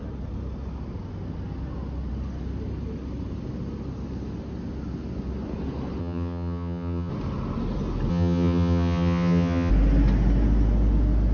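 Street traffic with a box truck's engine running close by, growing louder as it drives through the intersection and loudest a little past the middle. A van passes close near the end.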